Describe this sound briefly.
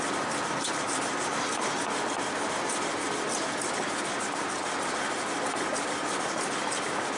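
Steel kitchen knife blade being rubbed back and forth on a wet whetstone during sharpening: a soft, steady scraping with scattered small clicks.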